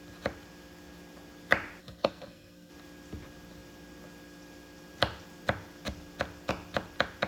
Sound effects > Human sounds and actions
FOODCook onion chop two MPA FCS2
onion chop two
chop, onion, kitchen